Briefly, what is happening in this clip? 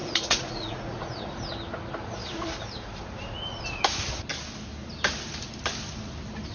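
Leafy branches rustling and shaking as they are pulled and cut from a tree.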